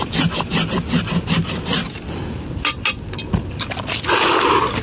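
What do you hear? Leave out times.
Curved-blade hand pruning saw cutting through the thick woody root-trunk of an ileng-ileng shrub: quick, even back-and-forth strokes in three runs with short pauses between.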